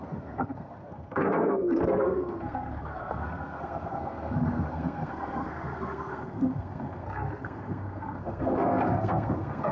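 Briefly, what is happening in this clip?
A Russian tractor's diesel engine runs steadily under load while its front loader works a pile of broken bricks.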